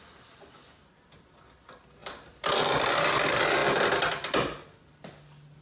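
Metal screen mesh being torn by hand along a folded crease: a loud ripping sound lasting about two seconds, starting near the middle and tailing off.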